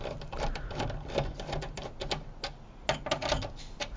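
Irregular light clicks and scrapes of a small screwdriver working against metal screws and brackets inside an open computer case.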